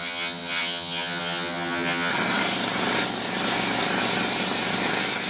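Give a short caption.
Sandblaster nozzle blasting with compressed air, a steady loud hiss of air and abrasive.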